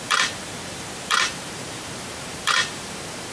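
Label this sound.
click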